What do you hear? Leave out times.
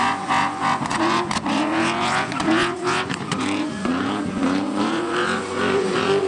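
Drift car engine held at high revs while the car spins in circles, the pitch repeatedly dropping and snapping back up against the rev limiter. Tyres spin under it with a steady hiss.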